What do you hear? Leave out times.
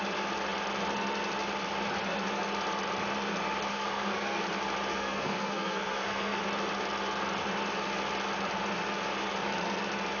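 A boat's engine running steadily at speed, a constant drone over a steady hiss of water rushing past the hull.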